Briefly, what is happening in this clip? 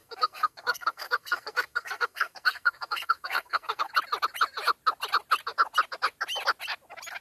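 Several chukar partridges calling with fast, repeated chuk-chuk clucks.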